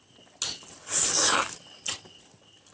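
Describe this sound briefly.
Close-miked eating sounds from a hand-eaten meal of fried pork leg, rice and king chilli: steady wet chewing and lip smacking, with a few louder, longer slurping mouth sounds spaced through it.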